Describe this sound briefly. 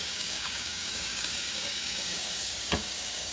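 Kitchen faucet running steadily, its stream splashing over bass fillets being rinsed by hand in a stainless steel sink.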